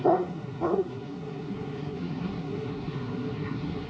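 Engine idling steadily. Two short, loud voice-like calls about half a second apart cut in during the first second.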